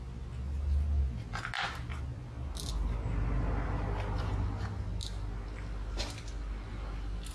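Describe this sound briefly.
A socket ratchet wrench working a lawnmower wheel bolt.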